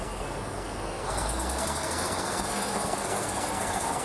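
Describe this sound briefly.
Passenger trains in a station.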